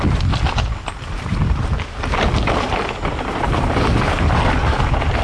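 Mountain bike rolling over a rocky trail: a constant run of irregular clicks and rattles from tyres and bike on stones, over a low wind rumble on the microphone.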